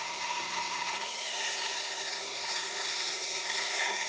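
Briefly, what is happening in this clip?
A power tool working wood.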